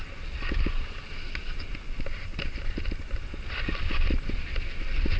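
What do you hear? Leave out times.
Skis scraping and carving over hard-packed piste snow through a run of turns, each turn a surge of hiss, with wind rumbling on the microphone.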